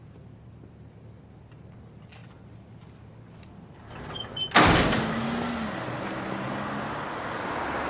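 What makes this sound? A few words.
car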